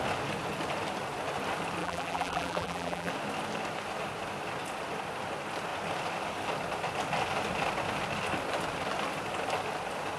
Poznan, Mateckiego Street - cloudburst
cloudburst on Saturday early afternoon. quite a commotion outside of the window. rain tumbling with wind. heavy drops banging on the window sill.